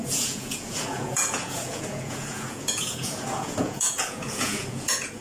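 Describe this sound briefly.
Hands rubbing yogurt marinade into boneless chicken pieces in a glass bowl: faint wet squishing.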